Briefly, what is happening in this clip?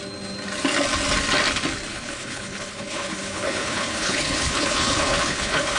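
Vacuum cleaner running with a steady motor whine, sucking up crunchy debris that rattles and clinks through the nozzle and hose. The crackle swells and fades several times.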